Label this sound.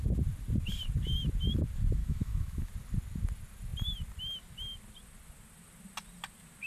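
shama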